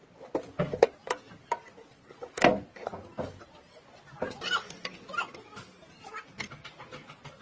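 Irregular sharp metal clicks and clinks of a hand tool working the fittings at the base of a grinding machine's steel hopper, the loudest about two and a half seconds in, with chickens clucking.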